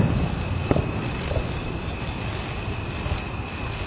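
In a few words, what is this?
fireworks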